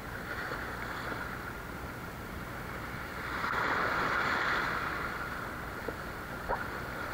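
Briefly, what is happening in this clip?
Small sea waves washing and fizzing over shoreline rocks.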